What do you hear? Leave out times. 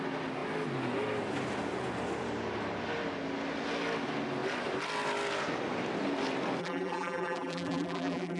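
Several Stadium Super Trucks' V8 race engines running at speed, their pitch repeatedly climbing and dropping as they rev through the gears and ease off for corners.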